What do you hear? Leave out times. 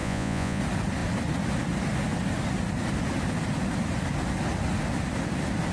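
Storm-swollen mountain creek in flood: fast, muddy water carrying sediment rushes over a rocky ford. A loud, steady rush with a deep low rumble.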